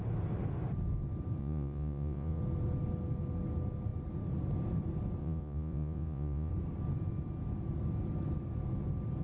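Airliner cabin noise on the descent toward landing: the steady, loud rumble of the jet engines and rushing air, with a faint steady whine that comes in about a second in.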